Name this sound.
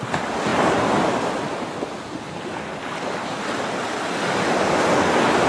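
ocean waves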